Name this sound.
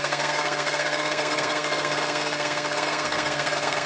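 motorcycle engine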